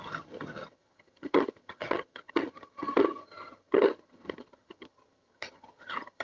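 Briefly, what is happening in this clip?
Baked clay pieces being bitten and chewed right at a clip-on microphone.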